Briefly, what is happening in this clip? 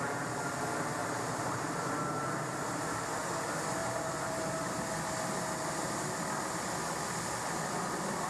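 Diesel trains at a station.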